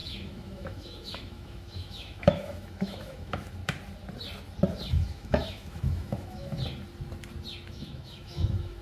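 Small birds chirping over and over in short, high, falling notes, with a few sharp knocks as a wooden spatula scrapes and taps chopped herbs out of a metal bowl into a cooking pot; the loudest knock comes about two and a half seconds in.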